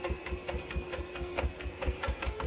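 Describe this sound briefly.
Yanmar TF65R-di single-cylinder diesel running with a steady stream of firing knocks, overlaid by the fitted 'nging' whine.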